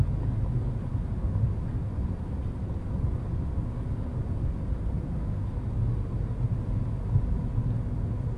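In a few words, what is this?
background rumble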